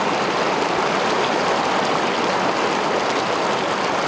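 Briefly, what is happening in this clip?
Fast-flowing river rushing over rocks: a steady, full hiss of running water that does not let up.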